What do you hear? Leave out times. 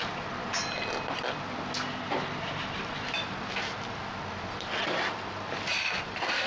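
Kitchen knife and fork clicking and tapping against a plastic cutting board and a ceramic plate as braised pork ear is sliced and served, in irregular taps throughout.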